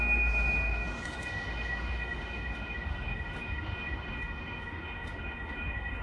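A steady high-pitched tone made of several pitches sounding together, over a low rumble.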